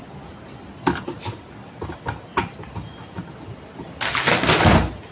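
Transparent PVC umbrella being handled: a few light clicks and crinkles from the plastic canopy and frame, then, about three and a half seconds in, a short rush of crinkling PVC that ends in a sharp snap as the umbrella is pushed open and its frame locks.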